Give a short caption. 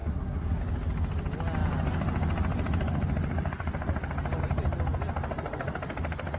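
Small helicopter running on the ground close by, a steady loud rotor and engine drone that holds without a break.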